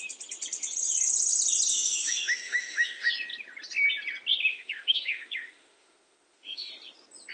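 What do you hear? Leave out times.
A flock of small caged finches chirping and twittering over one another.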